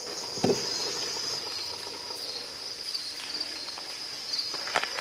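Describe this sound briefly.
Crickets trilling in a steady high-pitched chorus, with a few faint clicks or snaps.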